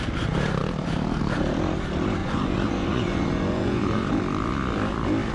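Enduro dirt bike engine running on a dirt track, its pitch rising and falling as the throttle is worked, with other dirt bikes running close ahead.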